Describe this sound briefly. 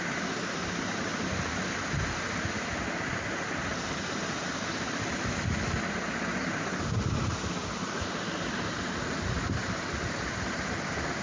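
Steady background hiss, like a fan or room noise.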